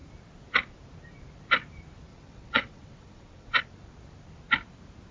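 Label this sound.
clock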